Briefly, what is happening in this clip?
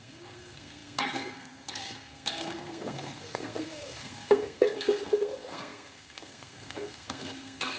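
Stir-frying in a metal wok: a metal spatula scraping and clinking against the wok again and again over a steady sizzle of salted mustard greens, garlic, shallots and chilli frying in oil.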